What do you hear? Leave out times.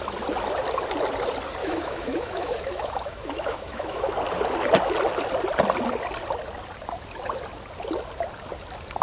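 Small waves lapping and trickling against shore rocks, an irregular splashing wash, with a few sharp clicks from the fishing gear being handled.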